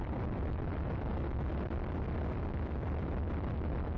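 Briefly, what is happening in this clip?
Loud, steady wind roar and a low drone on a camera carried on a moving bike, with the level pinned at full scale and no change in pace throughout.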